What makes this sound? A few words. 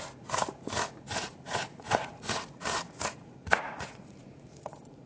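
knife chopping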